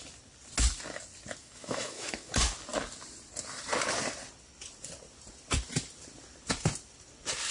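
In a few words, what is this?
chopping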